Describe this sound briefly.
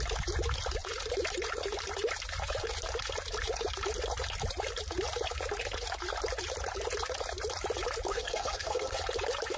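Water falling continuously into a stone temple water basin (sugwak), splashing and trickling steadily into the water pooled in it.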